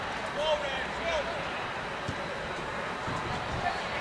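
Distant voices of soccer players calling out across the field, a few shouts clustered in the first second and a half, over a steady low outdoor rumble.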